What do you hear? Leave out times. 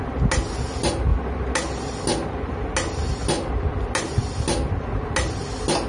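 Flovell F01D12 pneumatic glue dispenser firing timed shots by itself.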